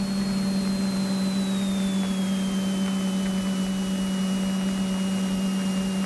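Cessna 172N's four-cylinder Lycoming engine and propeller running steadily, heard inside the cabin as a droning hum over a rushing noise. A faint high whine steps down in pitch about one and a half seconds in.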